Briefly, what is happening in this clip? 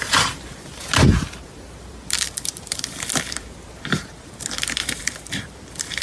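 Slime being squished, pressed and stretched by hand: an irregular run of sticky clicks, pops and crackles as air pockets burst.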